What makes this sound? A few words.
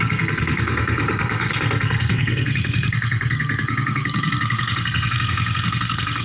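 walking tractor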